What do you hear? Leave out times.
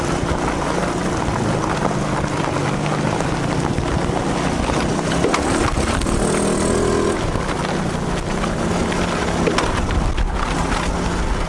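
250cc Hammerhead go-kart engine running under way, its carburettor freshly cleaned. The engine note steps up and down in pitch as the throttle changes while the kart is driven.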